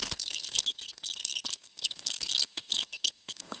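A fast-forwarded stretch of talking: a voice sped up into rapid, squeaky, high-pitched chatter. It cuts off a little before the end, when normal-speed speech returns.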